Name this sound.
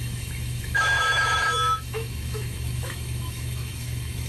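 telephone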